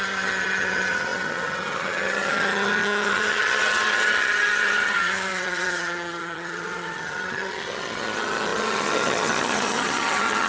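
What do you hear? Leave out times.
Model helicopter flying.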